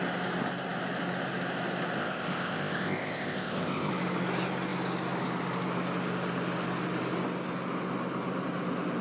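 Vishal Brisk 435 combine harvester running steadily while harvesting wheat: a constant engine hum with the noise of the cutter and threshing gear.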